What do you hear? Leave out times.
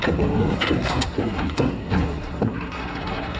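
Freight train of loaded flatcars rolling past, wheels clattering and knocking irregularly over the rails under a steady low rumble.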